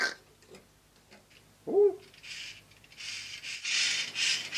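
Plastic model-kit parts being handled and fitted together: a sharp snap just after the start, a short hum-like sound about two seconds in, then a run of pulsing rustling and scraping as the small gearbox parts are worked together.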